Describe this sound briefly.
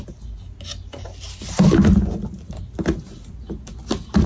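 Hands working with double-sided tape and card: tape peeling and tearing, paper and card rustling, and light knocks as pieces are set down on the table, in irregular bursts with short pauses.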